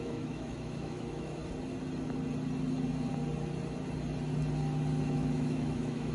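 Steady machinery hum, a few low steady tones over a faint hiss, growing slightly louder midway.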